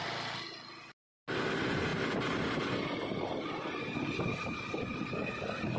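Motor scooter engine running as it pulls away and fades. After a short cut, riding along a road: engine running under wind buffeting the microphone.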